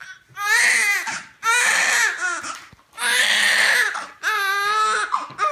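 A newborn baby with a cleft lip and palate crying: repeated high, wavering wails of about a second each, with short gasping breaks between them, starting about half a second in.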